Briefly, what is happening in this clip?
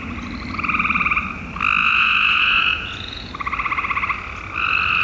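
Western chorus frogs and gray treefrogs calling in a pond chorus.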